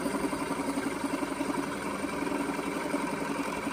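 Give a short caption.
Drill press running steadily.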